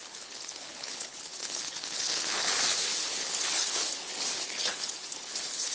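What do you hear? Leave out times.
Rain falling.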